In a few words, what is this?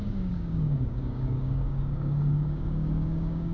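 engine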